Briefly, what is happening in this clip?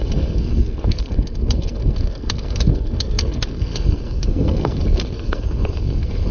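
GT Sanction full-suspension mountain bike descending a dirt forest trail at speed: tyres rumbling over the ground, with frequent rattles and clacks from the bike over bumps. Steady wind buffets the microphone.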